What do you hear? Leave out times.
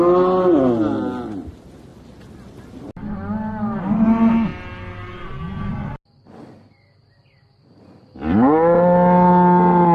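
Cattle mooing.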